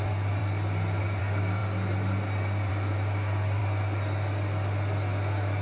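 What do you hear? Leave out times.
Electric arm-type dough kneading machine running steadily, its motor giving a constant low hum under the churning of the mixer.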